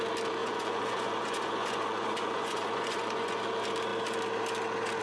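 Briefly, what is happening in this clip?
Radio-controlled construction machine's electric motor running with a steady whine over a rough grinding noise.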